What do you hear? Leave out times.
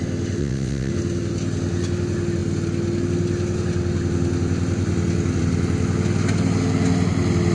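A small engine running steadily.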